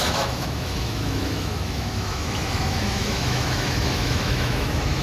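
Rice-flour pastries deep-frying in a wok of hot oil: a steady sizzle over a low rumble. Just after the start there is one short, loud scrape or clatter.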